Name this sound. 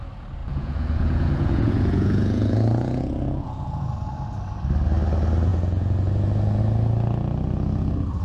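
truck engine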